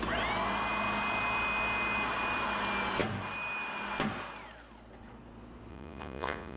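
An electric motor on a shop machine spins up to a steady high whine and runs for about four seconds, then winds down with a falling pitch. Two sharp metallic knocks come near the three- and four-second marks.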